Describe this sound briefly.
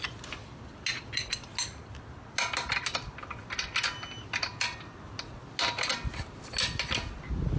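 Socket wrench clicking and clinking on the wheel's lug nuts as they are tightened.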